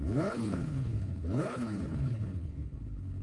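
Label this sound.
motorcycle exhaust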